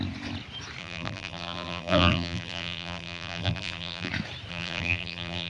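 A herd of pigs grunting as they forage, with one louder call about one and a half seconds in.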